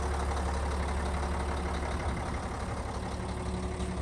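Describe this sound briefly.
The diesel engine of a Volvo A30D articulated dump truck idling steadily.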